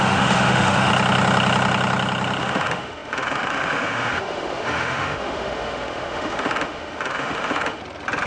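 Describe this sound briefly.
Small DC electric motor of a homemade toy tractor running, a steady whirring through its worm-gear drive.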